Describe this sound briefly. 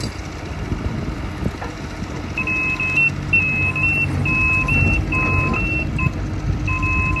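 Kubota KX040-4 mini excavator's diesel engine running steadily while the machine travels.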